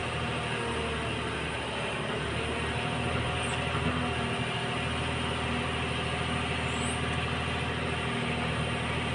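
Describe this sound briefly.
Hyundai Robex 300LC excavator's diesel engine running steadily under load.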